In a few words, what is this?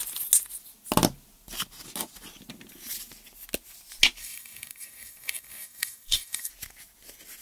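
fidget toy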